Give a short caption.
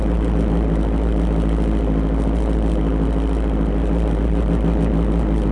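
Race car engine heard from inside the cockpit.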